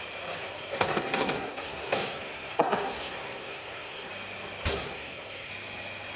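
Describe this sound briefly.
Water running from a kitchen tap into a stainless steel sink during washing-up.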